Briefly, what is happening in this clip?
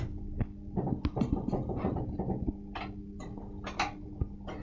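Reel-to-reel tape recorder's motor humming steadily with the lid open, while its spindle and drive parts are turned and moved by hand, giving many irregular clicks and knocks. The drive is not taking up: its rubber drive band is perished and slack.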